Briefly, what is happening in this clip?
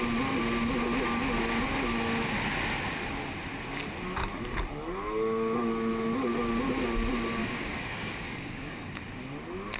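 Racing jet ski's engine running hard at high revs under the rush of spray and wind, its pitch stepping up and down with the throttle.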